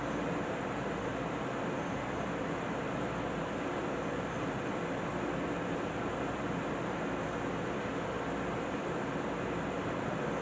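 Steady drone of offshore drilling rig machinery, loud and unbroken, with a low hum underneath.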